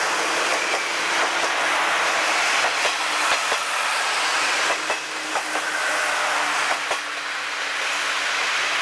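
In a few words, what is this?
diesel train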